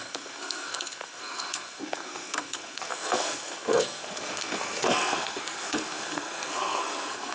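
Irregular clicks and knocks of a landing net's aluminium handle and plastic holder being handled and worked loose, with a sharper knock about five seconds in. Rain patters steadily underneath.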